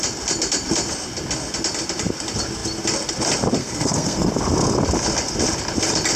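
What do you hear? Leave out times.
Gelmerbahn funicular car descending its steep track, shaking and creaking, with frequent clicks and knocks from the wheels on the rails and the car body.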